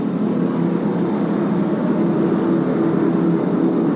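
Stock car engines running as race cars pass on the track, a steady droning hum that grows slightly louder, heard through an old low-fidelity film soundtrack.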